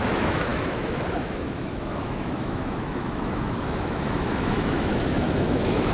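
Ocean surf breaking and washing up a sandy beach: a steady rush of water, with wind buffeting the microphone.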